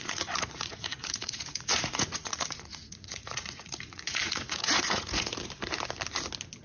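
Foil wrapper of a Pokémon Trick or Trade booster pack being torn open and crinkled by hand: a run of crackling rustles and tears, with sharper crackles about two and five seconds in.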